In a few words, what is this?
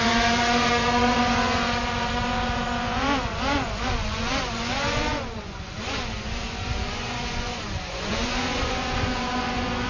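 drone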